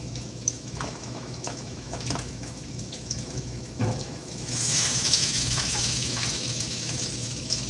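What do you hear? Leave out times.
Catfish and a hush puppy cake frying in hot oil in skillets, a steady sizzle with small pops and crackles.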